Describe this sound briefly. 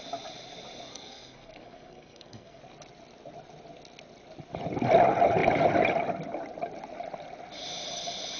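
Scuba diver breathing through a regulator underwater.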